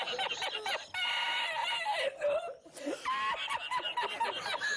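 A man laughing uncontrollably in long, high-pitched cries, broken by short gasps for breath about a second in and again near three seconds in.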